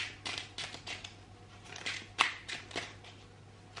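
A deck of cards being shuffled and handled by hand: a run of short, irregular, crisp rustles and slides with a sharper snap about two and a half seconds in, over a faint steady low hum.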